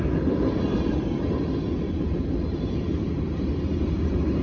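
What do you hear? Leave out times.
Empty oil-train tank cars rolling past, their wheels rumbling steadily on the rails.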